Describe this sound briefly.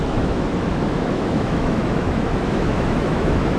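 Mediterranean surf washing onto the beach in a steady, unbroken noise, with wind rumbling on the microphone.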